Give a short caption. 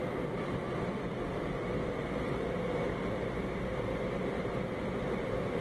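Automatic car wash tunnel machinery running, a loud, even rush of noise with a faint steady high whine, heard through a glass window.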